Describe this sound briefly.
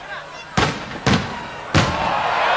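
Fireworks exploding overhead.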